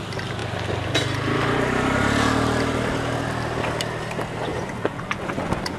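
Old stripped-down motorcycle's engine running, revved up about two seconds in and then easing back, with a few sharp clicks near the end.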